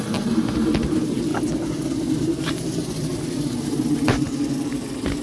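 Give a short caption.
Water pouring steadily from a plastic watering can.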